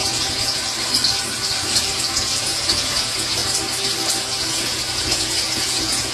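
Steady rushing hiss of circulating water in a fish tank, with a low thump near the end.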